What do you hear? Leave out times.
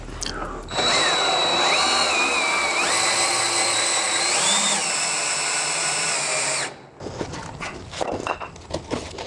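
Power drill turning the screw of a scissor jack to lift a car body.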